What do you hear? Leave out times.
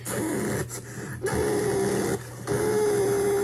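A harsh, raspy Donald Duck-style voice squawking and screaming in about six loud bursts with short breaks between them, heard through a laptop's speakers.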